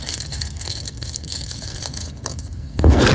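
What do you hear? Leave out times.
Crinkling and tearing of a plastic blister pack as it is opened by hand, in two loud crackly spells.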